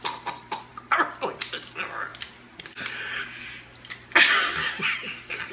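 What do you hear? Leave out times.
Ratchet tie-down strap being cranked tighter, its ratchet mechanism clicking in runs of quick clicks, with a man's voice crying out and laughing between the runs.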